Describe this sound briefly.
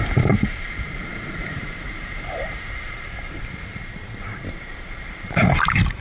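Underwater sound through a dive camera's housing: a string of sharp, separate clicks and knocks.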